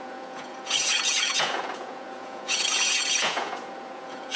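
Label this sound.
disc brake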